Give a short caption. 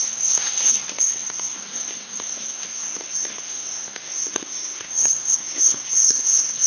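Insects chirping in a steady high-pitched chorus, a fast pulsing trill over a constant hiss.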